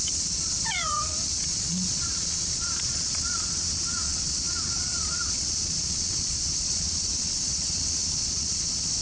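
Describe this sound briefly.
A steady high-pitched drone runs throughout.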